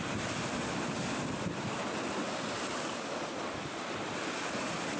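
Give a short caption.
Baltic Sea waves breaking and washing over shoreline rocks in a continuous surging wash, with wind buffeting the camcorder's built-in microphone.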